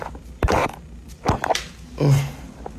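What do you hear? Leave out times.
Handling noise from a smartphone being moved about: a few separate sharp knocks and clicks over a low hum.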